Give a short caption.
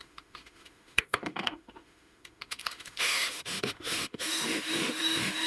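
Cordless drill with a countersink bit cutting into laminated plywood: a steady motor whine with rasping cutting noise, run in a string of short bursts with brief stops between holes. Before the drilling starts there is a quiet stretch with a single click.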